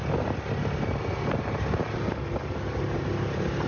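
Side-by-side off-road vehicle's engine running steadily under way over a dirt track, with scattered knocks and rattles.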